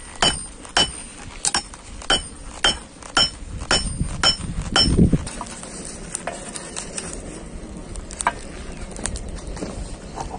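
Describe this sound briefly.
Hand hammer striking hot 5160 leaf-spring steel on an anvil, flattening the spring into a bar, with a bright metallic ring on each blow.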